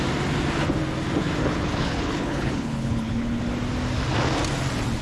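Lifted pickup truck's engine running steadily at low speed as it crawls along a snowy, muddy trail, with tyre noise through the slush and wind buffeting the microphone.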